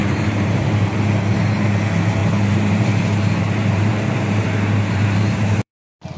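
An engine running steadily at a constant low pitch, a deep hum under a rough haze of noise. It cuts out abruptly about five and a half seconds in.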